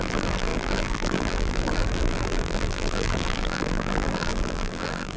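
Wind buffeting the microphone as an e-mountain bike rolls downhill over a rocky dirt track, with the tyres crunching and the bike rattling over stones in scattered clicks.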